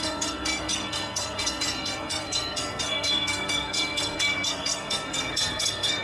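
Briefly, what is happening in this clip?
Railroad grade-crossing warning bell ringing in rapid, evenly spaced strikes while the crossing gates lower for an approaching train.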